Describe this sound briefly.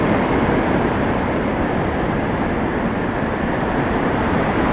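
Steady loud rush of airflow and motor noise picked up by an onboard camera on an aircraft in flight.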